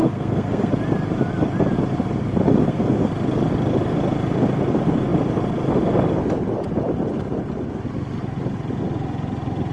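Motorbike running on the road, a steady engine and road noise with wind on the microphone.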